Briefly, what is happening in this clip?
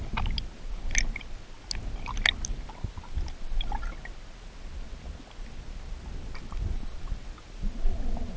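GoPro in a waterproof housing, fixed to a fishing magnet, knocking and scraping against a well's tube casing as it is lowered on a rope, heard muffled through the housing as a low rumble with many irregular knocks.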